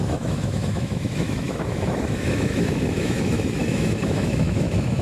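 Honda XR250 Tornado's single-cylinder four-stroke engine running steadily as the dirt bike rides along a gravel track, with wind buffeting the microphone.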